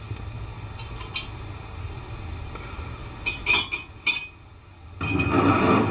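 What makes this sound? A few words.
glassware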